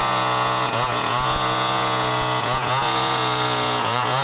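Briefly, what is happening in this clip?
CDI-ignition two-stroke chainsaw running continuously at high revs.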